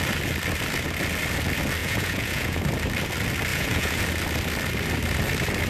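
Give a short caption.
Ground fountain firework burning, a steady loud rushing hiss of sparks spraying out.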